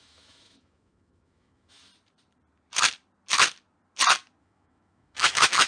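A small handheld object handled close to the microphone: a faint rustle, then a row of short, sharp bursts of noise, three about half a second apart and then three quick ones near the end.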